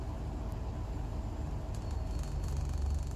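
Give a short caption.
Scania N94UB bus's diesel engine running, heard from inside the saloon as a steady low drone. There are three short hisses of compressed air from the bus's air system.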